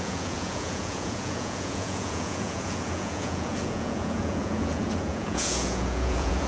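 Steady rushing noise with no clear pitch, like machine or air noise. About five seconds in there is a short, louder rush, followed by a low rumble.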